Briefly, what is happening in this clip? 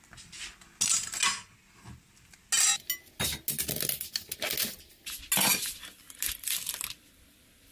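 Kitchen handling sounds: a string of clinks and knocks from a steel cooking pot, a wire strainer and utensils, with food dropped in and lifted out.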